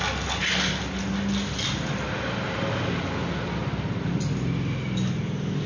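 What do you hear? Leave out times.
Shih Tzu and corgi play-fighting.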